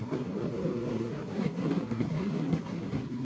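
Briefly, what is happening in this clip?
BMW GS motorcycle's flat-twin engine running at a steady cruise while riding, heard with the rush of the ride.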